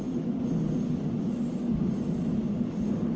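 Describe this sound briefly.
Seoul Subway Line 3 train running through a tunnel, heard from inside the car.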